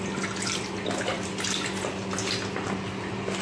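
Fresh milk poured from a small packet into an aluminium saucepan, trickling and dripping in small irregular splashes over a steady low hum.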